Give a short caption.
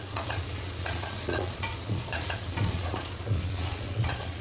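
Spatula stirring and scraping around a kadhai as whole hog plums (aamra) and crushed coconut sauté in hot oil, over a steady sizzle. The scrapes and knocks come irregularly.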